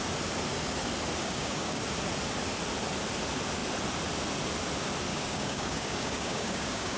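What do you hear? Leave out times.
Steady rush of water pouring down a natural waterfall.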